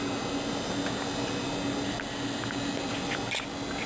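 Steady low hum and hiss, with a few scattered short clicks, the sharpest about two and three and a half seconds in.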